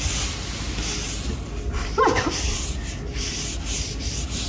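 Repeated rubbing strokes of a napkin wiping spilled whipped cream off a wood-look floor.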